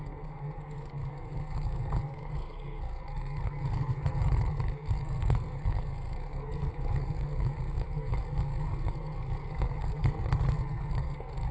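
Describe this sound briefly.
Wind buffeting the microphone of a camera on a moving road bike, a loud low rumble that swells and eases throughout, with road and tyre noise under it and a few faint ticks.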